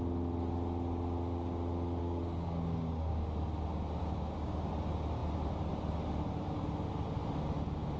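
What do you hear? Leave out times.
Cessna 172S's four-cylinder Lycoming engine and propeller droning steadily, heard from inside the cabin.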